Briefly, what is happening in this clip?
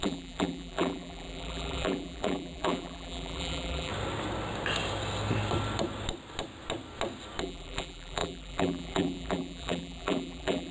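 Claw hammer tapping plastic anchors into pilot holes drilled in a wooden deck post.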